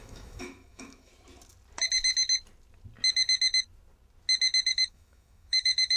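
Alarm clock beeping: from about two seconds in, bursts of rapid high beeps, each burst about half a second long, repeating about every second and a quarter, four times. It is the wake-up alarm sounding.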